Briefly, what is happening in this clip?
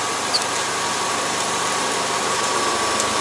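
A gas-pipeline construction rig running loud and steady, an even mechanical noise with several constant tones and a few light ticks.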